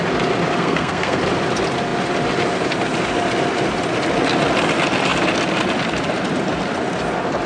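An automatic car wash's water spray and washing hitting the car's windshield and body, heard from inside the cabin: a steady rushing hiss like heavy rain.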